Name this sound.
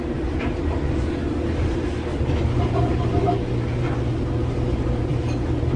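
rumble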